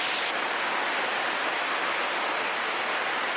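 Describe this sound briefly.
Steady rush of falling water from a waterfall. The hiss brightens and dulls abruptly a few times.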